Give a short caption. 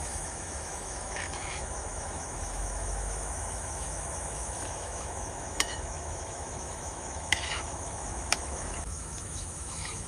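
A steady high-pitched insect chorus, with scattered sharp clicks of spoons against metal plates.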